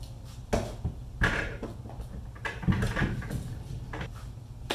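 A long tool handle being pushed into the plastic grip clips of a wall-mounted tool rack: a handful of irregular clicks and knocks as the handle snaps in and bumps against the handles beside it.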